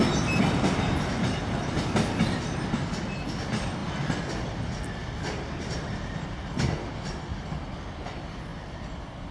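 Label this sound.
train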